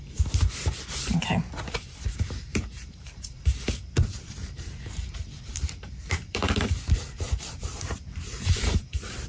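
Handling noise of a handmade paper notebook: scattered light taps, rubs and paper rustles, with a few sharper clicks, the loudest about four seconds in and around six and a half seconds in.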